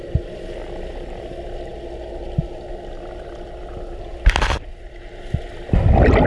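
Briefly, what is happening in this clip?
Underwater sound from a scuba diver's head-mounted camera in an aquarium tank.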